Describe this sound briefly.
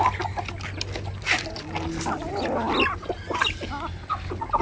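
A mixed flock of free-range heritage chickens clucking and calling as they feed, with many short sharp clicks among the calls.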